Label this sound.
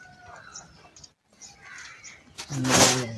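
rooster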